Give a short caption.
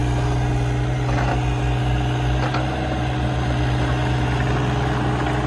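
New Holland E30SR mini excavator digging, its diesel engine running steadily under load with the hydraulics working, and a few sharp knocks from the bucket and arm.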